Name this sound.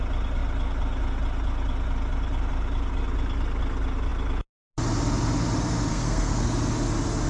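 diesel engine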